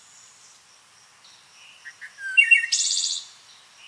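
Bird chirping: a short burst of high, quick tweets lasting about a second, starting about two and a half seconds in.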